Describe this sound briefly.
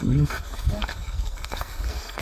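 Soft, quiet speech, a few short murmured phrases.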